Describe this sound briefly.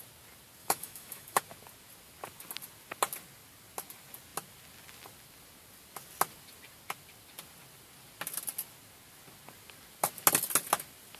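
Sharp, irregular taps and scratches of a small bird's claws and beak on a car windshield, heard from inside the car.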